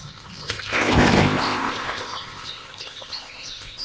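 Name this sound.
paddle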